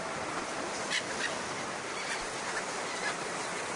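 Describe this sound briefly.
A steady rush of wind and sea.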